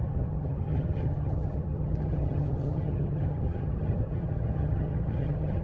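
Steady low rumble of road and engine noise from a car driving along.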